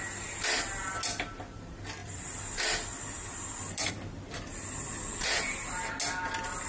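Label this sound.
spoon and pan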